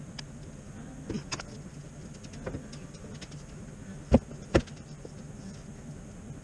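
Scattered light clicks and clinks, then two sharp knocks about half a second apart, over a faint low hum: tools and parts being handled during work under a car.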